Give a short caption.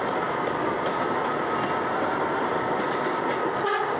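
R62A subway train running at speed on elevated track, heard from inside the front car, with steady wheel-and-rail noise and clatter over the rail joints. A steady high whine runs through it.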